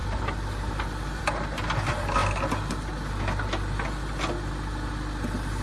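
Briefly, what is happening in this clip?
Engine idling: a steady low drone, with scattered clicks and small rattles over it.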